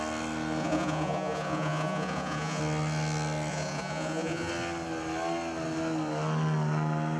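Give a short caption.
Large radio-controlled Su-29 aerobatic model plane's 3W-170 twin-cylinder two-stroke petrol engine running hard, its pitch wavering up and down as the throttle is worked.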